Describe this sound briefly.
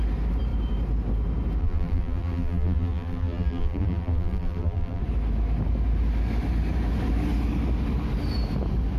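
Steady engine and road-noise rumble from inside a moving vehicle's cabin, deep and even throughout, with a faint constant hum above it.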